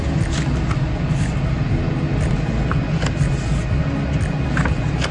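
Steady low background hum of the room, with a few faint, short ticks and rustles as the pages of a colour-vision test plate book are turned.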